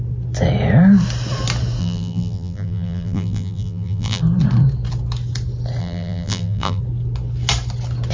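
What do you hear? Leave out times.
Light clicks and rustles of paper stickers being handled and pressed onto a planner page.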